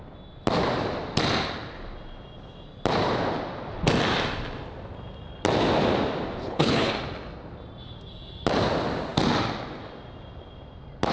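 A 30-shot aerial firework cake firing shell after shell: about eleven sharp bangs, mostly in close pairs recurring every two to three seconds, each dying away over a second or so.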